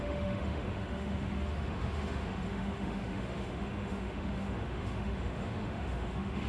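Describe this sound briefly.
Steady low rumbling background noise with a faint steady hum, like machinery or traffic running nearby.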